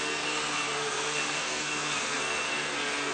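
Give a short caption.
Hoover Tempo WidePath upright vacuum cleaner running steadily while pushed back and forth over carpet, sucking up shredded paper, with a thin steady high whine over the rush of its motor and air.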